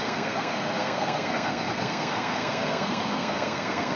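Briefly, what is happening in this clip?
Freight train of empty double-deck car-carrier wagons rolling past steadily, wheels running on the rails with a clickety-clack over the rail joints.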